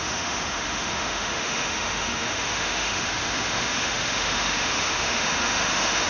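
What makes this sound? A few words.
traffic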